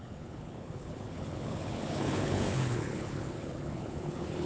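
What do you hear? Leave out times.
Street traffic of motor scooters and cars running past, with a steady engine hum underneath.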